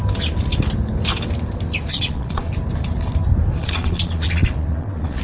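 Birds feeding at a metal seed tray: scattered light, sharp ticks and pecks over a low steady rumble.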